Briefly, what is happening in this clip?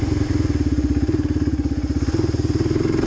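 Sport quad ATV engine running under throttle while riding a dirt trail.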